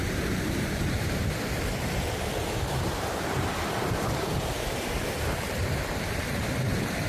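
Wind buffeting the microphone in uneven gusts over the steady rush of a fast-flowing river running over rocks.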